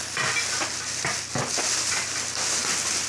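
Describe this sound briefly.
Gift wrap and a plastic gift bag crinkling and rustling, with a run of sharp crackles and small tearing snaps as a present is pulled out and unwrapped.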